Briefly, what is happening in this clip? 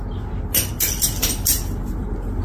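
Hand ratchet and socket working bolts in a tight spot on a motorcycle engine.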